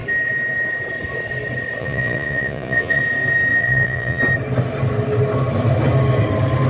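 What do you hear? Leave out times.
Manx Electric Railway tram and open trailer approaching along street track and passing close by.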